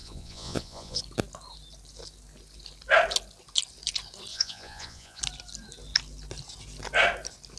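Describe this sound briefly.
Close-up sounds of two people chewing fatty pork belly and rice: wet mouth clicks and smacks.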